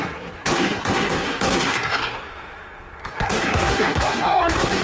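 Gunfire in rapid bursts: a string of shots over the first two seconds, a short lull, then more shots resume under a man's shouting in the second half.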